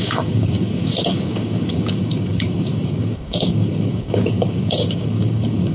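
A few faint, irregular clicks at a computer, about eight spread over six seconds, over a low steady hum.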